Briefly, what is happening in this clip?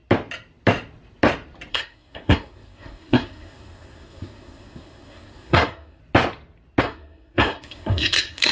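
A homemade wooden mallet striking a chisel, driving it into a wooden block held in a vise.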